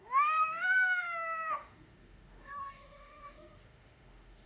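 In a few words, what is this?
cat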